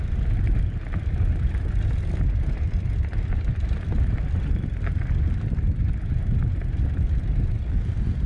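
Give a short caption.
Trek Roscoe 8 hardtail mountain bike riding over a dirt trail: tyres rolling on dirt and gravel with scattered clicks and rattles from the bike, under a heavy rumble of wind on the microphone.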